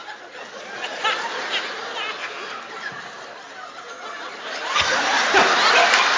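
Audience laughing throughout a comedy routine, the laughter swelling louder about five seconds in.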